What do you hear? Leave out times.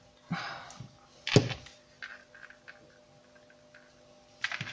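Clear plastic shaker dome and card frame handled on a cutting mat.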